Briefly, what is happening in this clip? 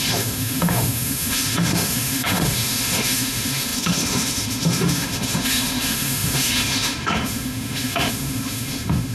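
Ground pork sizzling in a frying pan while a wooden spoon stirs and scrapes through it, with irregular sharp knocks of the spoon against the pan.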